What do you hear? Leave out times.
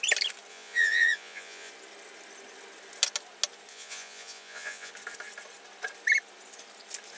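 Window squeegee and hands rubbing frosted privacy film against glass: short high squeaks.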